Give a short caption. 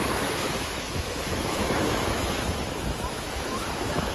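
Small ocean surf breaking and washing up a sandy beach, a steady rushing wash, with wind buffeting the microphone in low rumbles.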